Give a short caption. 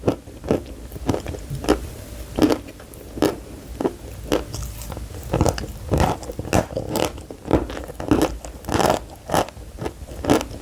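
Close-miked biting and chewing of dry pressed cream (powdered cream blocks).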